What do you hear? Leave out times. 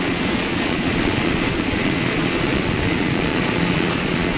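Dryer blowers of a WashTec SoftCare 2 Pro rollover car wash running in the final drying stage: a steady, loud rush of air over the car.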